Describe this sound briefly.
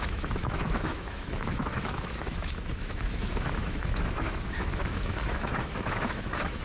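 Mountain bike riding down a rough, leaf-covered dirt trail: a steady rush of air and tyre noise with frequent knocks and rattles as the bike goes over the ground. After about half the time it grows much quieter as the bike slows.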